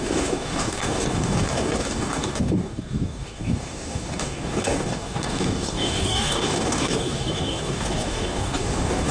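A large flock of domestic pigeons feeding on scattered grain: cooing, with scattered wing flaps and short taps as they peck.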